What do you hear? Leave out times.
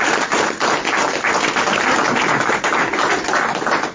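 A small audience applauding, many hands clapping steadily together.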